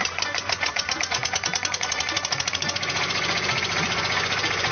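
Single-cylinder stationary diesel engine being hand-cranked into life: a fast even knocking that quickens as it fires, settling into a steady run about three seconds in.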